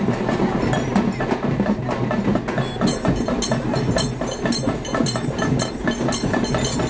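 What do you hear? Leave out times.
Rapid, dense clattering of hand-held percussion from a folk dance troupe in a street procession, over the noise of the crowd.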